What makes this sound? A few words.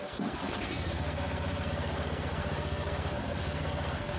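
hydraulic pump engine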